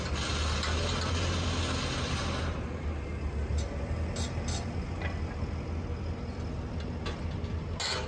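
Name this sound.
excavator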